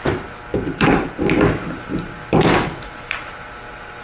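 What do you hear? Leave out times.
Clicks and knocks of an Empi disc brake caliper and its brake pads being handled as a pad is worked into its slot.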